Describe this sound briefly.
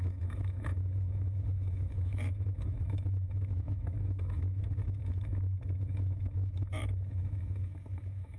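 Loud, steady low rumble of road vibration and riding noise picked up by a seat-post-mounted action camera on a moving bicycle, with city street traffic mixed underneath.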